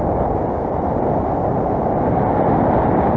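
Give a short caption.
Steady rushing wind buffeting the microphone of a harness-mounted camera on a paraglider in flight. A few sharp clicks stand out now and then.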